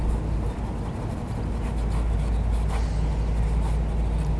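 Paintbrush strokes rubbing and scratching oil paint onto a painting panel, soft and repeated, over a steady low rumble.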